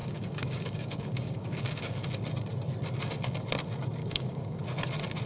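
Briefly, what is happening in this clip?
Whitetail bucks feeding from a pan close to the microphone: a steady run of small crunches and clicks as they chew and nose through the feed, over a steady low hum.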